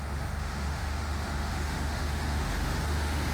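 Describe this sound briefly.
Tractor engine pulling a 1967 Taarup trailed forage harvester under load while it cuts and blows grass silage into a trailer, a steady low drone with the machinery's rushing noise on top.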